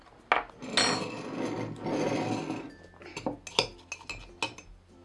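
Spoons scraping and stirring shaved ice in ceramic mugs, with several sharp clinks of spoon against mug.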